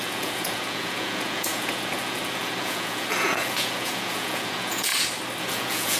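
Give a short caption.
Light metallic clicks and taps from hand-handling of the metal touch probe and milling-machine spindle.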